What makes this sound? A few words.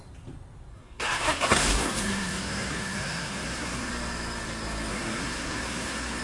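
car engine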